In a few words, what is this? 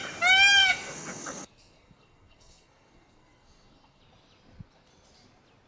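peacock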